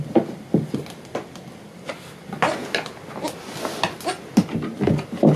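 Scattered light taps, scuffs and sniffs from a dog nosing around a newborn goat kid on wooden floorboards, with a louder clatter of knocks near the end as the animals move about.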